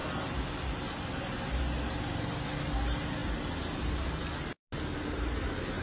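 Car and street traffic noise with a heavy, uneven low rumble, cutting out for a moment about three-quarters of the way through.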